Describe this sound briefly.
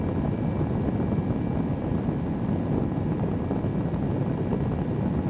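Engine and pusher propeller of a microlight trike running steadily in cruise flight, mixed with rushing air, an unchanging drone with faint steady whining tones above it.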